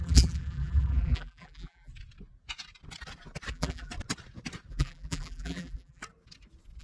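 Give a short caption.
Metal clinks and scrapes of a hand flaring tool as its yoke and cone are fitted onto the clamping bar and screwed down to flare copper tubing.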